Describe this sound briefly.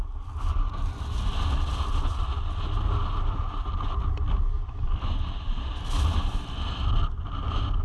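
Wind buffeting a GoPro's microphone over a steady low rumble, with a few short, sharper gusts of hiss.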